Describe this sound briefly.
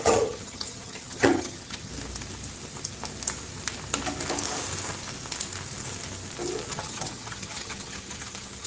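Pulao rice sizzling faintly in a kadai on the gas flame as a wooden spatula turns it.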